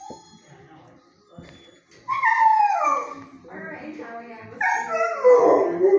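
A young dog giving two long, loud howling whines through the kennel fence, each falling in pitch: one about two seconds in, and a second, longer one near the end.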